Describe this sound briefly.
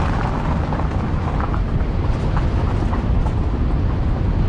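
Wind buffeting the microphone of a vehicle-mounted action camera over steady road noise from a car driving along, with scattered light ticks and crackles.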